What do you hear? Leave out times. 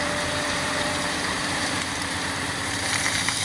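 Large Hitachi hydraulic excavator's diesel engine running steadily as it digs and swings.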